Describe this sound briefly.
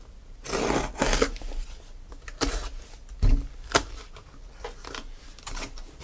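A cardboard shipping case being opened by hand: packing tape torn and the flaps pulled open, with irregular rustling and scraping and several soft thumps as the shrink-wrapped boxes are taken out and set down in stacks.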